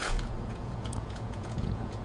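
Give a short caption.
Gold foil pouch from a Panini Encased hobby box crinkling and crackling as fingers work open its top edge: a couple of single crackles.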